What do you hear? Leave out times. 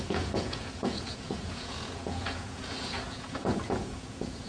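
Dry-erase marker writing on a whiteboard: faint, irregular squeaks and taps of the marker tip on the board, over a steady low hum.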